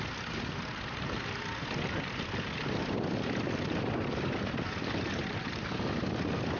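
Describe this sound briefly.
Fordson Major County crawler tractor's engine running steadily under load as it pulls a plough through the soil.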